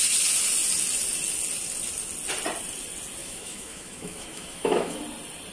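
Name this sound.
sizzling ghee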